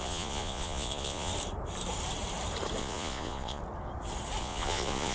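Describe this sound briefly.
Steady wind rushing over the microphone, with light splashing from a hooked bass at the surface as it is reeled toward the bank.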